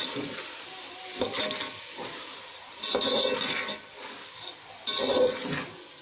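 Steel spoon stirring and scraping rice against a metal pot, the rice frying in oil over a steady sizzle. About five scraping strokes come every second or two: rice being fried with browned onions and whole spices before the water goes in.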